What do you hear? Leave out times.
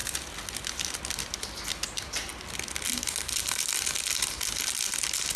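Plastic seasoning sachet crinkling as it is squeezed and shaken to sprinkle powder over noodles.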